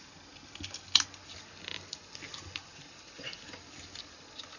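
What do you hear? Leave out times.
Small handling sounds of a silicone mold being worked with a metal pick and flexed by hand to free the master part: scattered clicks and taps with soft rubbery squishes.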